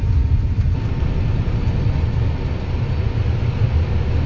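Airbus A320neo at takeoff power, heard from inside the cockpit during the takeoff run: a loud, steady low rumble of engines and runway with no break.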